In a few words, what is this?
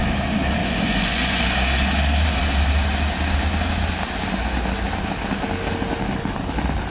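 machine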